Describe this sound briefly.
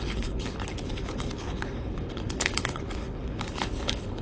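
Foil wrapper of a Panini Contenders football card pack crinkling and tearing as it is ripped open by hand.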